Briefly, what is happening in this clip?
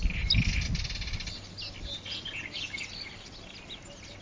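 Many small songbirds chirping and singing together in quick, high notes.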